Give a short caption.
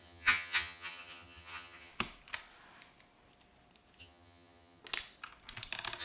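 Plastic keycaps being pulled off a mechanical keyboard and dropped onto a wooden desk.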